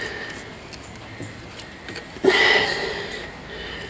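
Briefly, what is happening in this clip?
A flat screwdriver prying and scraping at the crimped metal seam between a car heater core's metal core and its plastic end tank, with light metallic scraping and clicking.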